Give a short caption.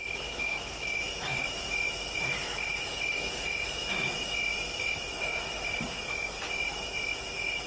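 Crickets chirping in a steady, fast pulsing trill.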